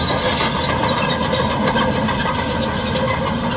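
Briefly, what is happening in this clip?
Shantui crawler bulldozer's diesel engine working, with a steady metallic clatter from the tracks.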